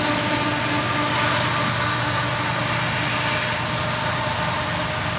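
A consist of diesel-electric freight locomotives, including a Wabtec ES30ACi, rolling past. It is a steady diesel drone with an even, high whine held over it.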